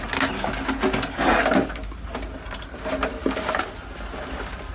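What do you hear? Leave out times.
Wire-mesh cage trap rattling and clinking as it is handled, with trapped rodents scrabbling against the mesh and plastic bottle.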